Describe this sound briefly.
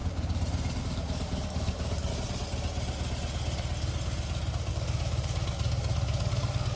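Harley-Davidson Fat Bob's 1584 cc V-twin idling steadily through Screaming Eagle aftermarket exhausts.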